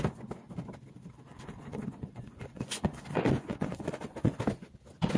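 Plastic rear wheel well liner of a Tesla Model S being flexed and worked out of the wheel arch: irregular plastic clicks and knocks, one sharp knock about three seconds in, then a short scraping rustle near the end.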